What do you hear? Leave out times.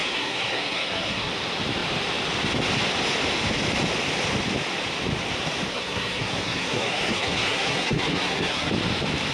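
Small knee-to-waist-high ocean surf breaking and washing up the beach in a steady rush, with gusts of wind buffeting the microphone now and then.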